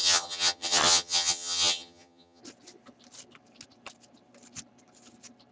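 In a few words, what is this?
card pack wrapper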